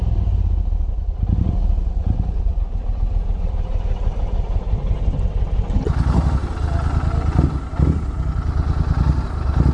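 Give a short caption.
Royal Enfield Continental GT 650's 648 cc parallel-twin engine, fitted with an aftermarket Red Rooster exhaust, idling with a low note.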